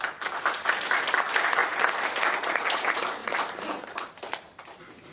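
An audience applauding. It starts about a quarter of half a second in, keeps up a dense clatter of clapping for about four seconds, then thins out to a few scattered claps near the end.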